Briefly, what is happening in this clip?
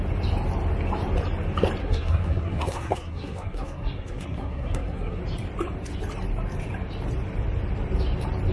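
Water splashing and dripping in short irregular bursts as koi are handled and caught, over a steady low hum.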